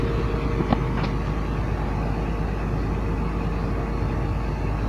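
Komatsu PC200-8 excavator's six-cylinder diesel engine running steadily, freshly started after an oil and fuel filter change and running fine.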